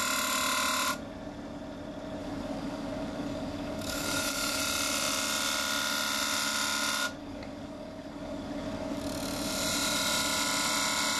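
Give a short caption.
Wood lathe running while a tool or abrasive is held against the spinning bowl blank in passes, giving a loud hissing scrape over the steady motor hum.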